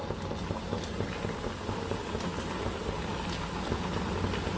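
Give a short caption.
Rava dough rolls deep-frying in hot oil in a kadai, the oil sizzling steadily with small crackles.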